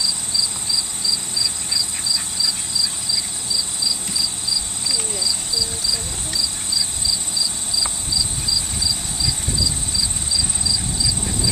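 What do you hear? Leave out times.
Insects calling steadily in the field.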